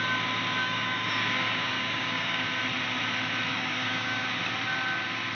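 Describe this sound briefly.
Crawler bulldozer's diesel engine running steadily as it pushes earth.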